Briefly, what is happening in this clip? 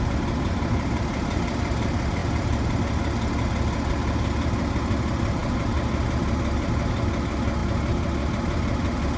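Large vehicle engine idling steadily, most likely the emergency apparatus parked at the crash scene.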